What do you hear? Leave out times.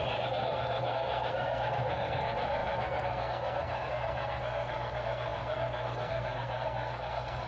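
HO scale model passenger cars rolling past on the track: a steady rolling hiss and rumble of the wheels that slowly fades as the train moves on.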